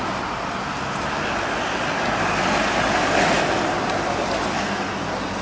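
Outdoor street ambience: steady road-traffic noise, swelling slightly about three seconds in.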